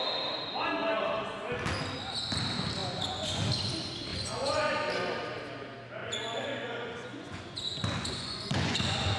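Basketball game sounds in a gym: players' voices calling out over a basketball bouncing on the hardwood floor, with short sharp knocks through it.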